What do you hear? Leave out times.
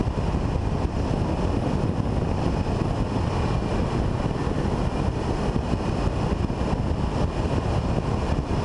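1979 Yamaha XT500's air-cooled single-cylinder four-stroke engine running at a steady cruise, mixed with wind rushing over the camera.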